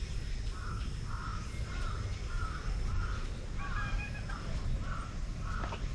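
A crow cawing in a run of about eight short caws, roughly two a second, over a steady low rumble.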